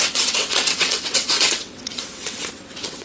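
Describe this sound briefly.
Scissors cutting through a sheet of paper folded into several layers.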